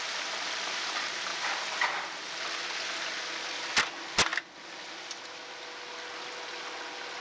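Steady hissing kitchen noise at a deep fryer, with two sharp metallic clacks about three and a half seconds in as tongs handle the fried chicken at the wire basket; the hiss is lower after the clacks.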